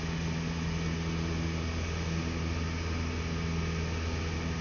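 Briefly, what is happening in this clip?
Piper PA-22-108 Colt's four-cylinder Lycoming O-235 engine and propeller at takeoff power, heard from inside the cabin. It runs steadily through the takeoff roll, lift-off and climb-out.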